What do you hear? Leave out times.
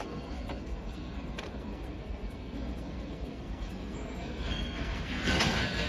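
Train running on the rails.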